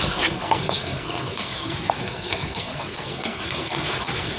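Light, irregular ticks and clicks as a coconut-shell pot is twisted by hand onto a screw in the end of a PVC pipe, the shell rubbing and catching against the pipe.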